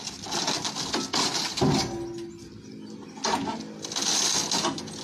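A single heavy thump a little under two seconds in, with a short low ringing after it, amid a rough background of outdoor noise.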